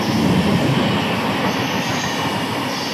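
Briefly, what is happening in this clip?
Dhanbad–Howrah Coalfield Express passenger coaches running past along the platform, a steady rumble and clatter of wheels on rail joints.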